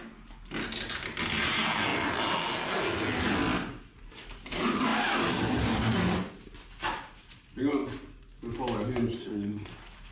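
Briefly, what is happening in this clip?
Protective plastic wrap being peeled and crinkled off a new refrigerator, in short irregular rips and rustles.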